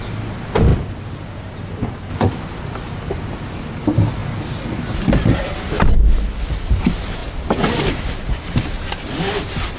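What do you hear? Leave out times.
Car doors being opened and shut as people get into a parked car.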